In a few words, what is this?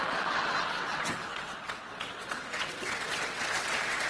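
audience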